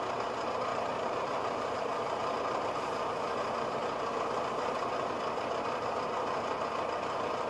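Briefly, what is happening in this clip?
Tractor's diesel engine idling steadily.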